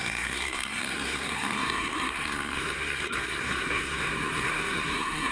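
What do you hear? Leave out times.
Honda TRX450 race quad's single-cylinder four-stroke engine under hard racing, its revs rising and falling over and over through the corners and straights of a dirt flat track, with other race quads running close by.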